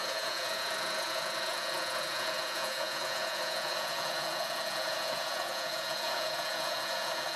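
Kitchen tap running, a steady stream of water pouring into a stainless steel measuring jug as it fills.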